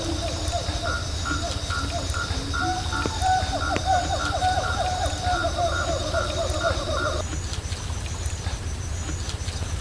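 A chorus of frogs and insects: rapid repeated chirping calls over a steady high buzz and a low steady rumble. Most of the chorus cuts off abruptly about seven and a half seconds in, leaving the rumble and fainter calls.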